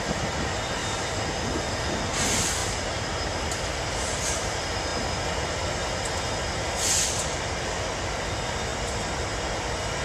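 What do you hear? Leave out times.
Norfolk Southern and BNSF diesel freight locomotives running with a steady rumble, with a few short hisses over it.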